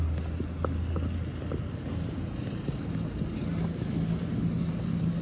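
Steady low hum of a running motor. It fades about one and a half seconds in and a higher steady hum takes over, with a few light ticks scattered through.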